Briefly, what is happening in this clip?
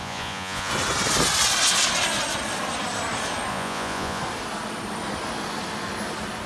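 Radio-controlled model jet making a pass overhead.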